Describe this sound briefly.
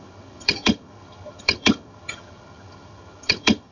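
Computer mouse clicking.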